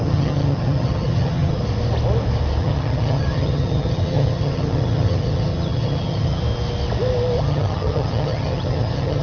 W Arthur Hart St, Fayetteville, AR, USA - Late-night AM and Open Window (WLD2018)
A brief survey of the AM band with the bedroom window open in Fayetteville, Arkansas. A GE clock radio (Model No. 7-4612A) is tuned from 540 to 1600 kHz. Also traffic from Highway 71/Interstate 49, about 200 feet away, and cicadas. For World Listening Day 2018. Recorded via Olympus LS-10 with built-in stereo mics.